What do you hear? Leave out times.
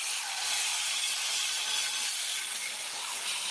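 Belt grinder's abrasive belt grinding the flat of a forged steel blade blank: a steady, loud rasping hiss that changes character abruptly a few times. A couple of short knocks come just before the grinding starts.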